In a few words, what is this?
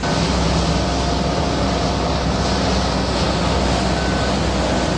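wheel loader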